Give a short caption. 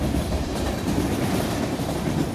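Freight cars of a passing train rolling by close at hand: a steady, loud noise of steel wheels running on the rails.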